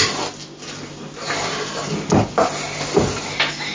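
A spoon knocking and scraping against a metal mixing bowl as thick cake batter is stirred, in a few short knocks.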